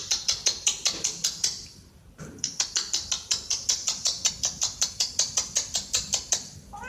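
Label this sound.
cat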